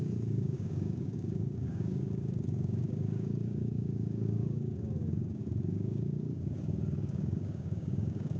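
Motorcycle engines running at low speed in a slow-moving convoy: a loud, steady low rumble.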